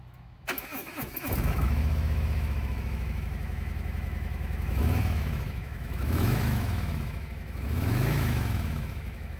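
Touring motorcycle engine cranked by the electric starter, catching about one and a half seconds in and settling to a steady idle. It is then revved three times, each rev rising and falling in pitch.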